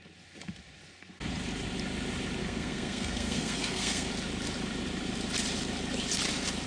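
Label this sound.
vehicle engine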